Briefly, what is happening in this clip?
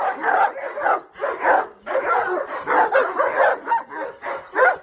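Dogs barking rapidly and without pause, several barks overlapping, as alarm barking at a masked stranger.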